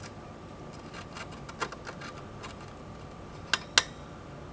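Small clicks and taps of metal tweezers and a soldering iron tip against a circuit board as a capacitor is desoldered, with two sharper clicks about four seconds in. A faint steady high whine sits underneath.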